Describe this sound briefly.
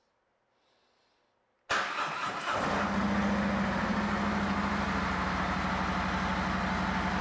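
A few faint clicks and a short beep.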